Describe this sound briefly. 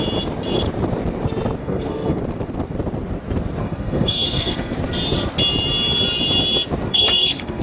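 Car driving fast, with heavy road and wind noise. A high, steady, layered tone cuts in and out over long stretches.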